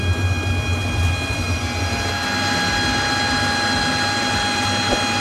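Steady mechanical drone of a foundry melting furnace's motor-driven air blower: a low rumble with a steady whine and hiss over it. A higher whining tone joins about halfway through.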